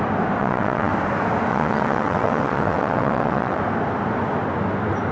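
Steady jet rumble from a twin-engine Boeing 777 airliner on approach with its landing gear down, flying away.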